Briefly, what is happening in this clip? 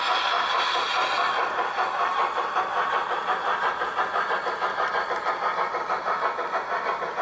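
Garden-railway model of a box-cab steam tram locomotive running, its sound unit giving a quick, even chuffing beat with hiss.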